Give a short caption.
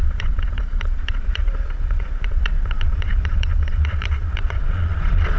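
Wind buffeting a camera microphone swinging through the air on a giant stadium swing, a steady low rumble.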